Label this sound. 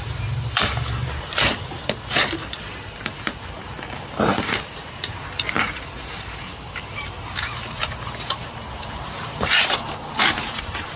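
knocking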